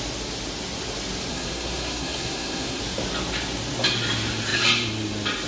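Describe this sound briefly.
Metal spatula scraping and clanking against a wok while green peppers are stir-fried, over a steady sizzle. The strokes come in irregular runs.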